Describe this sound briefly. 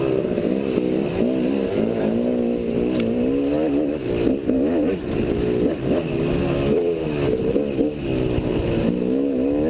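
KTM dirt bike engine being ridden on a trail, revving up and down over and over as the throttle opens and closes.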